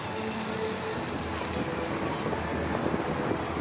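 Open-air ambience of a paved city square: a steady rush of splashing fountain water jets with faint voices of passers-by.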